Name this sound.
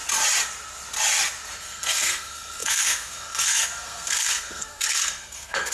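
shovel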